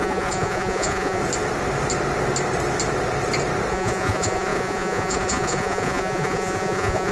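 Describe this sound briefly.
Typing on an Android tablet's on-screen keyboard.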